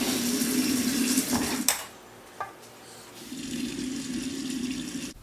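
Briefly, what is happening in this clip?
Kitchen tap running into a stainless steel sink as spray gun parts are rinsed under the stream.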